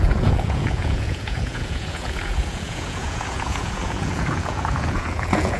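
Footsteps crunching and crackling on icy, crusted snow, with wind buffeting the microphone in a steady low rumble.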